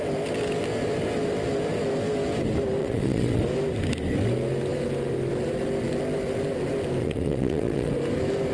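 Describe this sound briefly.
Dirt-track race car's engine running hard, heard from inside the cockpit. Its pitch drops and climbs again several times through the lap as the throttle is lifted and reapplied.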